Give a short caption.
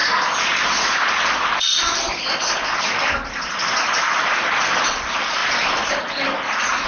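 Indistinct, unclear voices and steady room noise.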